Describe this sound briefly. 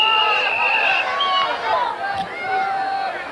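Football crowd yelling and cheering during a play: many voices overlapping, with long held shouts.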